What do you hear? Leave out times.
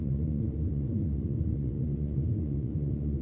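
Cabin noise of a Boeing 777-300ER on approach, heard from a window seat over the wing: a steady, dense rumble of airflow and the GE90 turbofan engines. The tone shifts slightly a few times.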